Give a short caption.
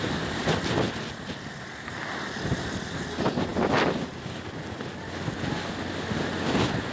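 Wind buffeting the microphone of a motor scooter ridden at road speed, with irregular gusts, over the Suzuki scooter's engine and tyre noise.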